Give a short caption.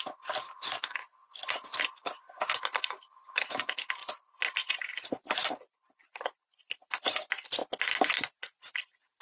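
Irregular small clicks and taps of metal tweezers picking up tiny surface-mount LEDs and setting them on printed circuit boards and the wooden bench during hand soldering, coming in clusters with short pauses between.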